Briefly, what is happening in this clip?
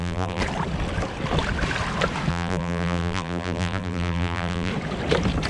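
Water rushing and splashing along the hull of a Hobie Adventure Island sailing kayak moving under sail, with wind buffeting the microphone.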